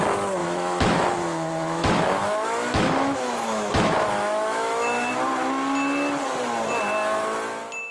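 Honda K20A (DC5 Integra Type R) four-cylinder in a 1994 Civic EG3, heard from inside the cabin, revving hard under full-throttle acceleration through a 3-inch exhaust. Its pitch climbs as it winds up toward about 7,000 rpm on the VTEC cam. Sharp clicks come about once a second at first, short high beeps about once a second later on, and the engine note drops and cuts off near the end.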